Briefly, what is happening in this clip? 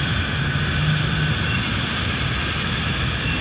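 Crickets chirping: a steady, high-pitched trill that pulses continuously, over a faint low rumble.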